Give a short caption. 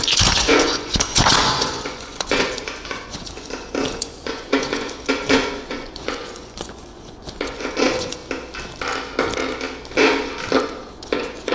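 Ice cubes knocked and twisted out of a plastic ice cube tray and clinking into a glass.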